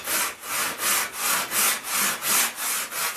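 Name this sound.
hand saw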